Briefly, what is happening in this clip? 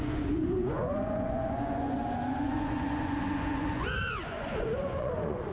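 Brushless motors and five-inch propellers of an FPV quadcopter (T-Motor F60Pro II motors) whining, the pitch rising and falling with the throttle.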